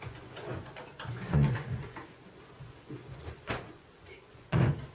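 A few separate wooden knocks and thumps, like a wooden crate or its lid being moved and handled, spread through the few seconds.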